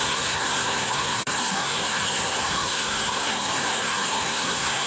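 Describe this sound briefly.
Fishing reel being wound in with a steady mechanical whirr as a hooked fish is brought to the bank.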